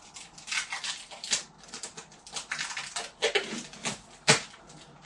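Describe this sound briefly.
Packaging crinkling and rustling as it is handled, in quick irregular crackles.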